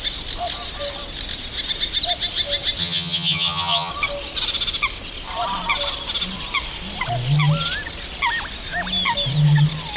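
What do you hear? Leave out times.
Great bittern booming.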